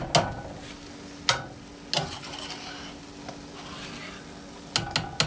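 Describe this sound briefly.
Omelet and wine cap mushrooms sizzling in cast iron skillets.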